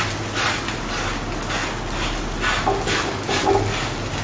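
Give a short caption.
Hands pressing and smoothing raw paratha dough flat on a tawa: soft, irregular rubbing and patting. A few short pitched squeaks sound over it.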